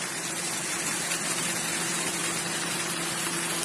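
Fountain water splashing steadily, with a steady low hum underneath.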